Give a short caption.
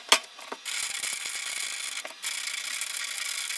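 Arc welding on a steel rectangular-tube frame.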